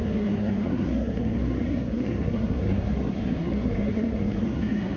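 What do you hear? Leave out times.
Can-Am Renegade 800 quad's V-twin engine running loud and close at a fairly steady cruising speed, with only small rises and falls in engine speed.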